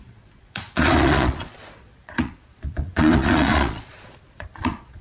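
Stihl 2-in-1 chain sharpener's files rasping across a chainsaw cutter tooth and its depth gauge in two strokes, each under a second and a couple of seconds apart, with a few light clicks between them.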